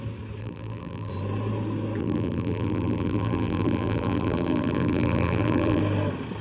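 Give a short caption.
Diesel engine of a JCB backhoe loader working.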